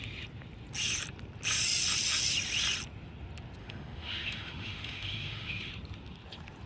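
Spinning fishing reel being cranked by hand. Two loud rushing noises come about half a second in, the second lasting over a second.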